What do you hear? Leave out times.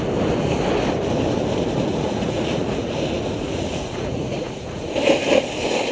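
Rushing noise of riding a snowboard down a piste.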